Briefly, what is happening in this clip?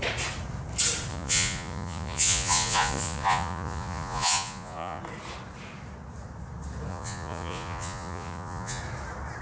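Steel sparring blades, a rapier and a jian, clashing in sharp metallic clinks and scrapes, scattered irregularly through the exchanges, sometimes two or three strikes in quick succession. A steady low rumble runs underneath.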